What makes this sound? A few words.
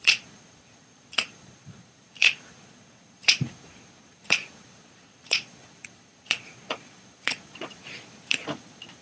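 finger snapping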